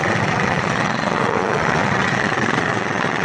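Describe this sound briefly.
Rental go-kart engine running under throttle, heard from the driver's helmet as the kart accelerates: the pitch rises in several revving glides on the straights, with two brief lifts off the throttle where the sound drops for a moment.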